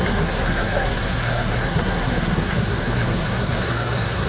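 Mercedes-Benz Unimog truck engine idling steadily.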